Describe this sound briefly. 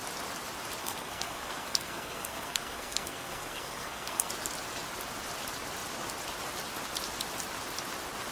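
Gentle, steady rain hissing evenly, with scattered single drops ticking sharply on top.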